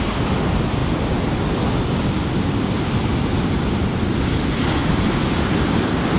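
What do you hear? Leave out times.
Ocean surf breaking and washing up on a beach, with wind rumbling on the microphone: a steady rush that swells a little a few times.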